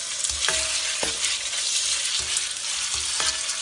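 Raw chicken pieces sizzling in hot oil in a non-stick wok as a spatula stirs and turns them, with a steady sizzle and several knocks of the spatula against the pan that ring briefly.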